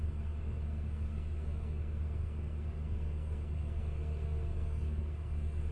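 Komatsu PC200 excavator's diesel engine running steadily, heard from inside the cab as a low hum, with a faint thin higher tone for about a second and a half in the middle.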